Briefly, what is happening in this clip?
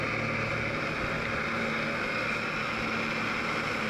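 Jet ski engine driving a Flyboard.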